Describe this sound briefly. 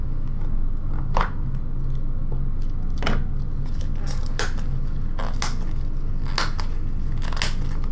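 Trading card box and its packaging being handled and opened by hand: scattered tearing and crinkling of wrap and short knocks and scrapes of cardboard, over a steady low hum.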